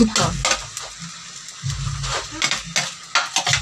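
Metal ladle scraping and clacking against a divided plate and the wok in quick, irregular strokes as sauce is scraped into stir-fried noodles, with a low frying sizzle underneath. There is a short lull about a second in.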